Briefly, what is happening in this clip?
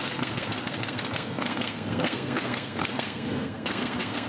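Massed Holy Week drum band of snare drums and bass drums playing a fast, dense marching rhythm of rolls and beats.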